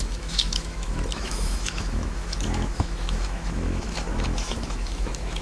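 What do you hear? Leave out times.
Close-miked chewing and biting of egg rolls by two people, with wet lip smacks and mouth clicks coming irregularly.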